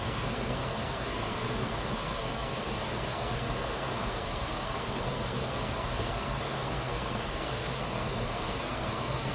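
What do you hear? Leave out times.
A computer's cooling fan running with a steady, even hiss.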